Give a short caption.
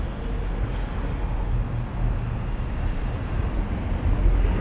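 Road traffic noise.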